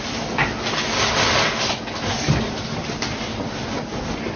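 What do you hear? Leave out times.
Rustling and handling of packaging material.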